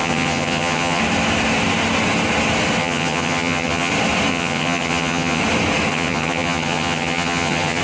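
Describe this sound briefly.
State transport bus's diesel engine running steadily, heard from the driver's cabin over a constant haze of tyre and road noise.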